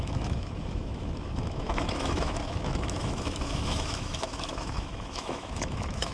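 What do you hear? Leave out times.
Mountain bike riding fast down a dirt singletrack, heard close up: tyres crunching over dirt and loose stones and the bike rattling over the bumps, over a low rumble.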